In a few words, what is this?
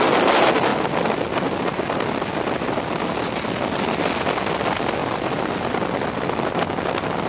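wind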